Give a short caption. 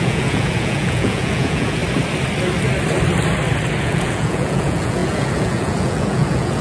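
Steady rush of fast-flowing, churning water.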